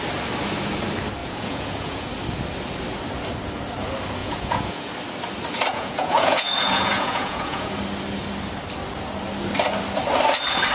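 Honda GX160 single-cylinder OHV engine on an LPG-converted generator being pull-started by its recoil cord, running on LPG with the regulator's enrichment button pressed: a rattle of pulling about five and a half seconds in and again about nine and a half seconds in. Near the end the engine catches and runs steadily.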